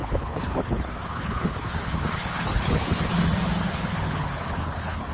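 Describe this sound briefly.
Heavy diesel dump truck engines passing one after another.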